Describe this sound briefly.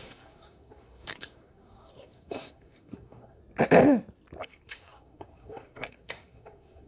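Close-miked chewing and mouth sounds of someone eating by hand, with many small sharp clicks of the mouth and food.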